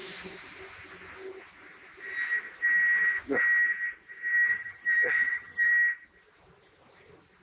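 A run of about six short, steady high beeps about one and a half seconds in, typical of a train's door warning chime, with two sharp knocks among them.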